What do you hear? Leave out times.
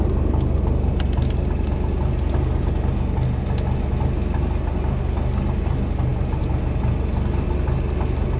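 Small wooden fishing boat's engine running steadily, with scattered light clicks and knocks over it.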